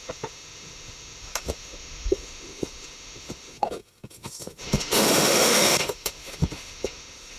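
Electric mini chopper, its motor head set on a stainless-steel bowl, run in one short burst of about a second, chopping onion, carrots, celery and garlic small. Light clicks and knocks come from handling the bowl and motor head around it.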